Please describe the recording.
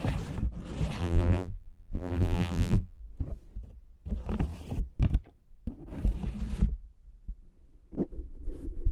Sound effects > Objects / House appliances
Dare2025-10 Friction - 200EGP pound note
Subject : A recording made for Friction series of dare, Dare2025-10 "Cardboard / Paper". Rubbing a 200 Egyptian pound note. Hardware : Zoom H5 XY. Flimsy recording setup on pillow or something. Weather : Processing : Trimmed in Audacity probably some slicing. Normalised.